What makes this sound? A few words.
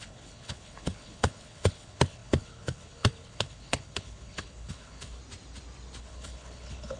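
rooster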